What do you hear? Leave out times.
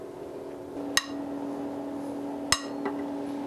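Long wrench working the cylinder head bolts of a Honda J35 V6: metal-on-metal knocks as the socket goes onto a bolt.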